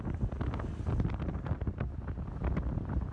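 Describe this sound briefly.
Wind buffeting the microphone over the rumble of a vehicle driving along a road.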